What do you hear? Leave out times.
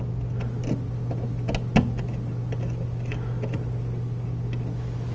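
Small flathead screwdriver working the terminal screws of a thermostat wiring block: scattered light clicks and ticks of the metal tip on the screws and plastic block.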